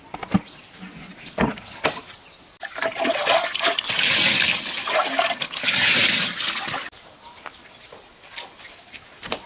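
A few sharp knocks, then water poured onto a fish lying on a wooden board, splashing for about four seconds before it stops abruptly.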